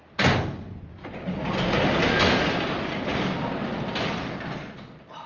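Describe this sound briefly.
Sectional overhead garage door being pushed open by hand: a loud clunk as it gets going.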